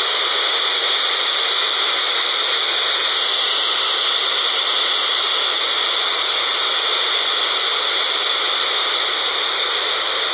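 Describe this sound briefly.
Steady hiss of static from a hand-held scanner's speaker tuned to 29.800 MHz FM on the VHF low band.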